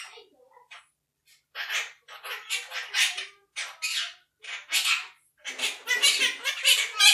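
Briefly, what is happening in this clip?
Quaker parrot (monk parakeet) grumbling and chattering in a quick run of short, speech-like calls.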